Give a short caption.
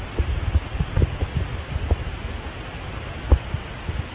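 Irregular low thumps and rumbles with a few short knocks, the handling noise of a hand-held phone's microphone.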